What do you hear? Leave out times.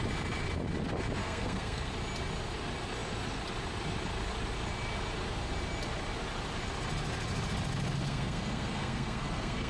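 Truck engine running steadily, with a reversing alarm beeping at times.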